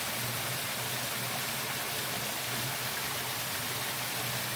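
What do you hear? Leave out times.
Steady rush of a mountain stream, an even wash of water noise that holds the same level throughout.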